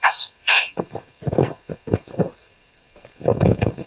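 Chalk on a blackboard: two quick scratchy strokes within the first second, writing an equals sign, then a few faint taps and a short, louder noise near the end.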